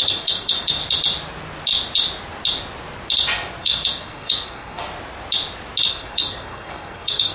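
Radalert Inspector Geiger counter chirping at random intervals, about three a second, one chirp per detected count. It is counting radiation from a rain-wipe sample taken off a vehicle, at a rate the display shows as about 0.07 mR/hr, which the owner takes for several times normal background.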